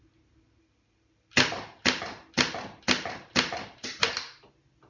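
A 3D-printed HPA Nerf bullpup blaster with a Super Core firing semi-automatically: about seven sharp air pops, roughly two a second, starting about one and a half seconds in, the last two close together. The string of shots stops when a Worker dart jams in the feed.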